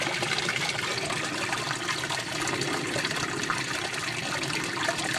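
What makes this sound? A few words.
water trickle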